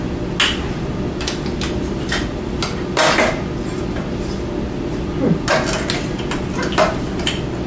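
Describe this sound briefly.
Scattered knocks, clicks and light clatters of household items being handled and set down during tidying, over a steady low background hum.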